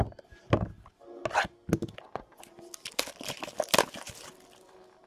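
A few sharp knocks as a card pack is handled and pulled from its cardboard display box, then plastic shrink-wrap crinkling and tearing as it is peeled off the pack.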